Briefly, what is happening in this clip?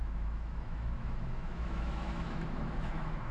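Steady deep road and engine rumble of a car driving through city traffic.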